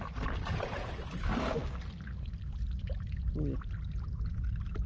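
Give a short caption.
Muddy water being bailed out of a shallow pool with a plastic bucket.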